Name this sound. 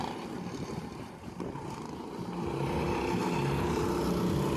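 go-kart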